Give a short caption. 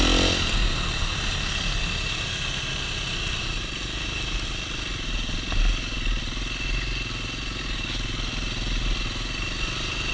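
Dirt bike engine running along a dirt trail, heard from the rider's own bike.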